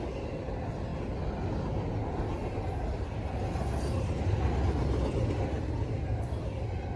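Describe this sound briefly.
Norfolk Southern freight locomotive's multi-chime air horn sounding a long blast, a short one.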